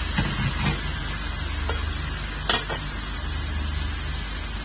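Ackee and saltfish with peppers and onions sizzling in a stainless steel sauté pan as a plastic spoon stirs it gently. A few light knocks of the spoon against the pan come through, the loudest about two and a half seconds in.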